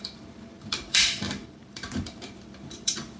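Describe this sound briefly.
Round blue plastic electrical box being handled and fitted into a hole in drywall: a few sharp plastic clicks and knocks.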